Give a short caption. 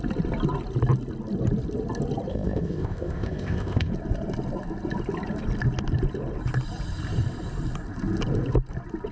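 Scuba diver breathing through a regulator underwater.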